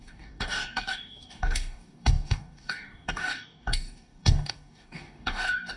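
A cleaver's flat blade smashing peeled garlic cloves against a wooden chopping board: about a dozen irregular knocks and clanks, some with a brief metallic ring from the blade.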